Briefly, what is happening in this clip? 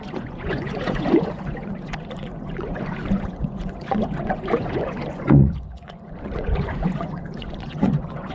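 Canoe being paddled on calm water: a continuous patter of dripping and gurgling water from the paddle and along the hull.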